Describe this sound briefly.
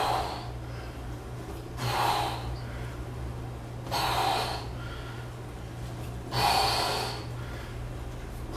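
A man breathing hard under exertion while working against a resistance band.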